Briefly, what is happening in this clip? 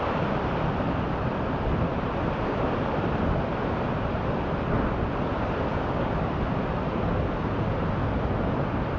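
Steady rush of water in heavy rain.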